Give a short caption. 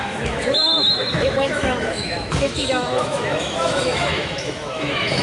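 A basketball bouncing on a gym floor during a youth game, over steady chatter from the players and spectators, with the echo of a large gym.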